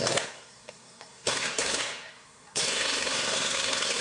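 Air impact wrench hammering on the forcing screw of a ball joint press, pressing a ball joint out of a truck steering knuckle. Two short bursts, then a long steady run of rapid hammering from just under three seconds in.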